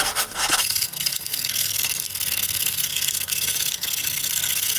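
A sheet of paper rubbed back and forth between the blackened contacts of a food dehydrator's thermostat to clean them: a scratchy hiss, made of short strokes at first and then more even.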